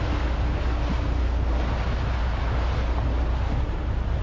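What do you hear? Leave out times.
Motorboat under way: a steady low engine rumble mixed with rushing water and wind buffeting the microphone.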